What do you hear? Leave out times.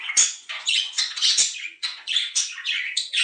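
Budgerigars chattering and warbling almost without a break: a dense run of quick chirps, clicks and squawks. It is the kind of breeding chatter played to prompt budgies to mate.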